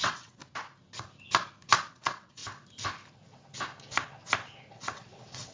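Kitchen knife slicing a red onion into rings on a plastic cutting board: a quick, uneven series of crisp knocks as the blade goes through the onion and strikes the board, about two or three a second.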